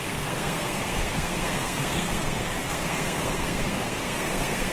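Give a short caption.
Mountain stream rushing over rocks: a steady hiss of flowing water.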